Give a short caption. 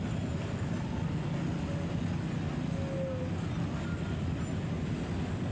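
Freight train of loaded hopper wagons rolling past on street-side rails with a steady rumble.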